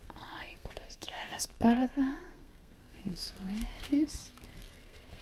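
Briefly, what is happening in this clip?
An elastic bandage being handled and wrapped close to the microphone: fabric rustling, crinkling and rasping, with scattered sharp clicks and soft whispers.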